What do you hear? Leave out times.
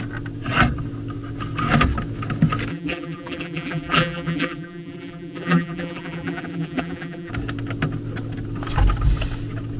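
Irregular small clicks, taps and rustles of hands working thin thermostat wires into the plastic terminal blocks of a zone control panel, over a steady low hum.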